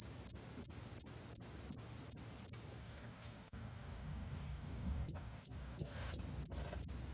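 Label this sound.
cricket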